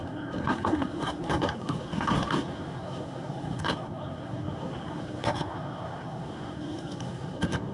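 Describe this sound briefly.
Hands crumbling a soft sand-cement cylinder in a basin of water: irregular gritty crunches and crackles mixed with wet sloshing.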